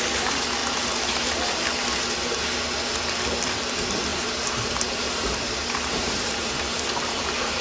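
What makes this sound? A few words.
plastic wrap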